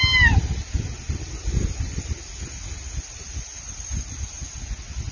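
A kitten gives one short, high mew that rises and falls, right at the start. After it comes only low rustling noise.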